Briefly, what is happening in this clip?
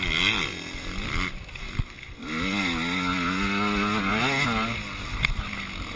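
Onboard sound of a KTM motocross bike racing: the engine revs rise and fall over and over as the rider shifts and rolls on and off the throttle.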